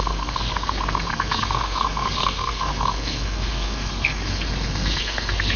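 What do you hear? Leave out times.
Nature ambience of frogs and birds.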